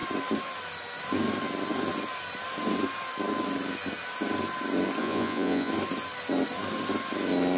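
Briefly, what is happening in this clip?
Electric hand mixer running steadily, its twin beaters churning a stiff butter, sugar and flour dough in a metal bowl, with an uneven low churning under the motor's whine.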